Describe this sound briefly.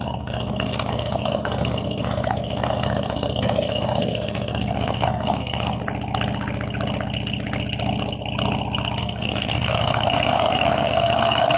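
Harley-Davidson motorcycle cruising along a road, its engine and wind rush heard together at a steady pitch.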